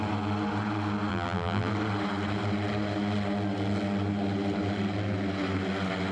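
Steady drone of aircraft propellers: an even, pitched hum with a hiss over it that holds constant throughout.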